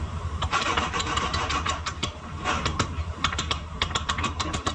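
Hand tools clicking and clinking in quick, irregular runs over a steady low hum, as in car suspension repair work.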